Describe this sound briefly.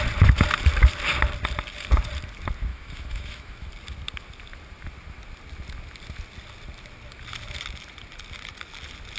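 Skis sliding through deep powder snow close to the camera.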